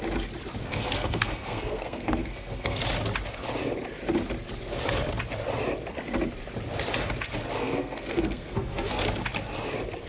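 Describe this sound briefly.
Single racing scull under way, heard from on board.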